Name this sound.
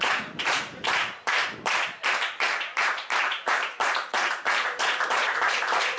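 clapping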